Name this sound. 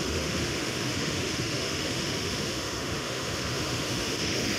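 river rapids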